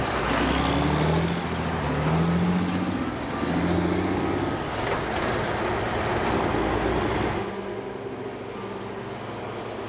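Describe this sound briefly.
John Deere 8220 tractor's six-cylinder diesel engine pulling a grain trailer away, its note climbing in several short rising steps as it accelerates.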